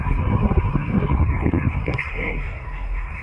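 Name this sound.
electric pump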